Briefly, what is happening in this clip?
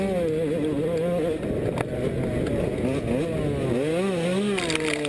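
Yamaha YZ125 single-cylinder two-stroke motocross engine, heard close up from the bike being ridden, its pitch climbing and dropping again and again as the throttle is worked around the track.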